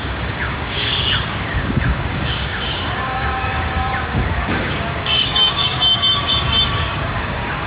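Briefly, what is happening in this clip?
City traffic: a steady low rumble with car horns tooting now and then, and brief high-pitched calls scattered through.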